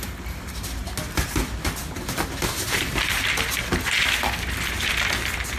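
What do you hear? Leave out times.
Boxing gloves striking during sparring.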